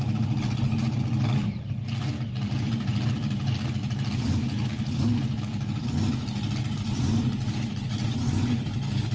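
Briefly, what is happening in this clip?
Monster truck engines running loud and rough, idling and revving as the trucks pull away.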